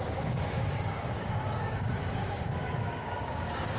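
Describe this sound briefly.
Youth basketball game on a hardwood gym court: a ball bouncing, players' and spectators' voices, and scattered thuds and shoe noises. Everything echoes in the large hall.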